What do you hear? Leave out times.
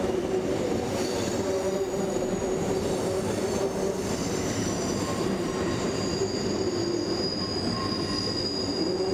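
Cars of a CP freight train rolling steadily across a steel trestle bridge: a continuous rumble of steel wheels on rail, with high, sustained wheel squeals that drift in pitch and come and go.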